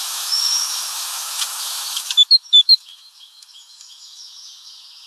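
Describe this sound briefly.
Birds chirping and calling over a steady hiss of outdoor background noise.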